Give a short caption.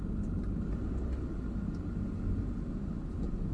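Pickup truck's engine and road noise heard inside the cab while driving: a steady low rumble, with a few faint ticks.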